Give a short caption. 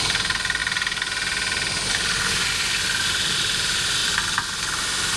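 Wood lathe running with a turning tool cutting the small spinning wooden blank: a steady cutting hiss over the lathe's drone and a constant high whine.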